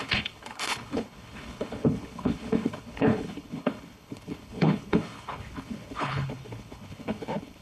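Handling noise from the plastic motor cover and housing being turned over and fitted together: scattered clicks and knocks, with the two loudest sharp knocks about three and four and a half seconds in.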